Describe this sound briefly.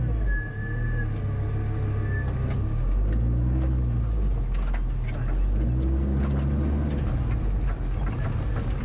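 Off-road 4x4's engine revving up and down in several surges as it crawls over rough forest ground, with knocks and rattles from the vehicle jolting over bumps.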